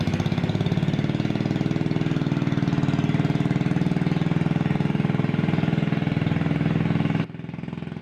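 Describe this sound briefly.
Small boat engine running with a fast, even knocking beat.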